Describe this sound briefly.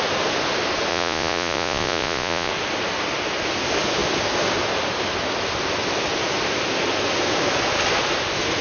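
Small ocean waves breaking and washing up on a sandy beach.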